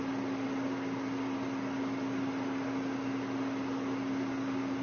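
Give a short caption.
A machine motor humming steadily, with one strong low tone over an even hiss and no change in speed.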